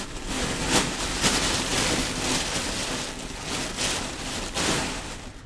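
Plastic bag rustling and crinkling as items are rummaged out of it, in several louder swells, dying down near the end.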